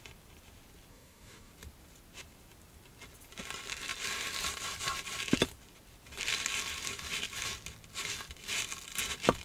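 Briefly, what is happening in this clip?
Crushed Cheetos crumbs crunching and crackling as they are ground underfoot.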